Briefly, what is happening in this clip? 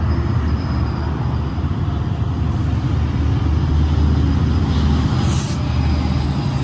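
A Metrolink commuter train of bilevel coaches and a diesel locomotive running past on the track.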